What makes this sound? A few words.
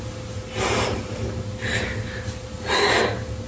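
breathing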